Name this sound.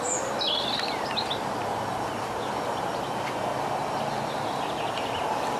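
bird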